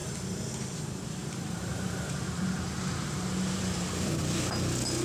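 A vehicle engine running steadily, with an even low hum, a little louder near the end. Two short clicks come near the end.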